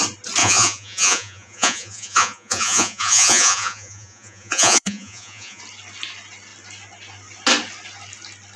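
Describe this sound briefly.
Spatula scraping and knocking against a kadai while stirring fried idli balls in thick sauce: quick, frequent scrapes and clacks for most of the time.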